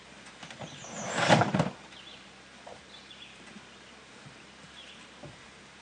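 A hard plastic carrying case being pulled and slid out of a side-by-side's cargo bed: a scraping rustle that builds over about half a second and stops about one and a half seconds in. Faint bird chirps now and then.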